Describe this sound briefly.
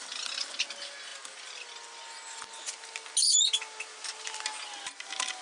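Light clicks and scrapes of hands and hand tools handling engine parts while the carburetor's intake tube and clamp are refitted.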